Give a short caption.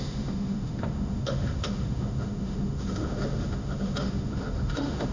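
Scattered metallic clinks and taps as a mower deck belt is worked by hand around the spindle pulleys and their hardware.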